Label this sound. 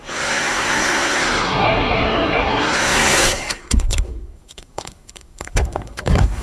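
vacuum cleaner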